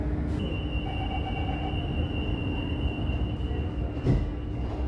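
Inside a moving CT251 metro train carriage: a steady, high-pitched wheel squeal starts about half a second in and runs until just before the end, over a steady low running hum. There is a single thump a little after four seconds.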